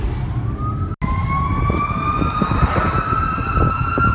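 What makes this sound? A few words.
fire engine siren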